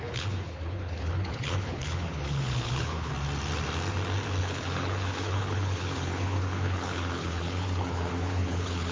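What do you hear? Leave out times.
Farm tractor engine running hard under load as it pulls a weight-transfer sled in a stock-class tractor pull, with a steady low engine note.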